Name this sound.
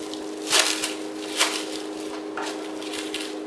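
plastic wrap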